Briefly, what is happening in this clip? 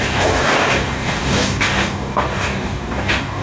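Soft, irregular footsteps and rustling of a weighted bag being carried across a gym floor.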